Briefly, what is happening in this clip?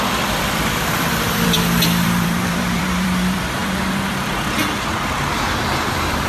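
Steady street traffic noise with car horns tooting briefly several times.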